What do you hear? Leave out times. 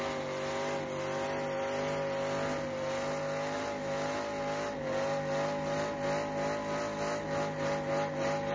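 Vintage truck's engine held at high revs, spinning its tyres in a burnout.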